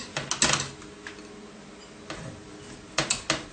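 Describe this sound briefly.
A knife blade tapping and scraping against the inside of a stainless steel adjustable cake ring as it is run around the edges of a baked sponge cake, making a run of sharp, irregular clicks.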